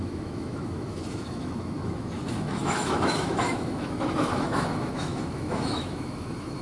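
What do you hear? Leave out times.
Freight train of Herzog ballast hopper cars rolling past on steel wheels, a steady rumble of wheels on rail.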